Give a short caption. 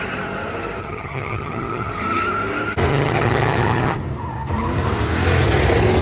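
A vehicle's engine revving up and down repeatedly while its tires squeal with a steady, wavering screech.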